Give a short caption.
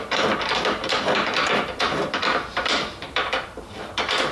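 Hand ratchet wrench clicking rapidly for a long stretch as a bolt is run in on a motorcycle part, after a spell of scattered knocks and clinks of metal parts being fitted.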